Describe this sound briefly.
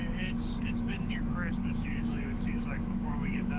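John Deere tractor engine running steadily under load while towing a grain cart, heard from inside the cab.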